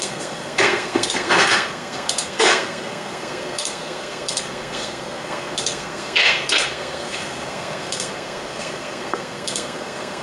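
Computer mouse clicking at uneven intervals, in quick press-and-release pairs as the on-screen sliders are dragged. The two loudest clicks come about two and a half and six and a half seconds in.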